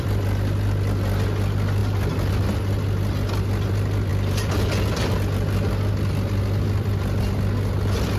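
Old tractor's diesel engine running at a steady speed, heard loud and close from the driver's seat.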